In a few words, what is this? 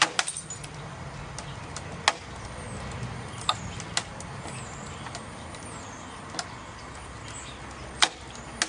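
microwave oven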